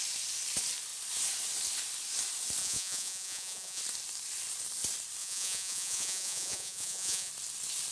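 Oil sizzling in a kadai as cashews, dried red chillies and tomato halves fry, stirred with a spatula. A steady hiss with a few sharp knocks of the spatula against the pan.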